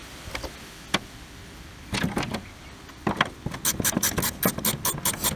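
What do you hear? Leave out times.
Hand ratchet wrench clicking in long, fast runs as it is swung back and forth on a rusty bolt.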